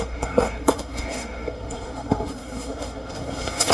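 A few light clicks and knocks from objects being handled, then one sharper, louder knock near the end.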